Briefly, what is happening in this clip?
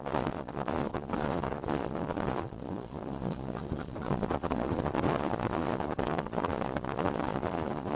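Wind buffeting the microphone of a camera on a moving horse cart, loud and gusting, over the beat of a horse's hooves on a dirt track and the rattling of the cart's wheels and shafts.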